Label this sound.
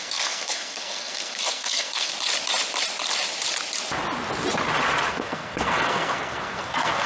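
mortar mixing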